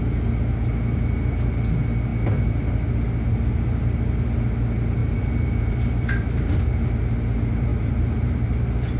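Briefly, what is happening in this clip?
A steady low mechanical hum fills the room. Over it come a few sharp metal clinks from cable-machine handles, chain and clips being handled.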